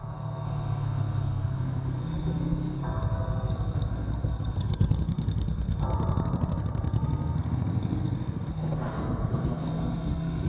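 Motorcycle engine running steadily while the bike is ridden, its note shifting a few times.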